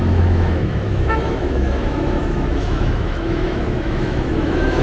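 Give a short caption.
City street ambience: motor traffic running steadily, with scattered voices of people passing.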